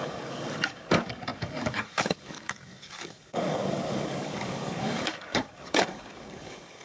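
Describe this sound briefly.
Skateboard wheels rolling over rough asphalt in several separate runs, each broken by a few sharp clacks of the board popping, striking the wooden ledge and landing.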